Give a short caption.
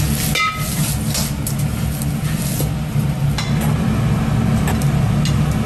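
Ramen kitchen work: scattered clinks and knocks of bowls, utensils and pots over a steady low hum.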